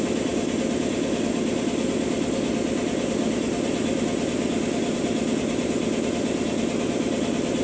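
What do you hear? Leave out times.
1988 Emglo twin-head air compressor running steadily under load.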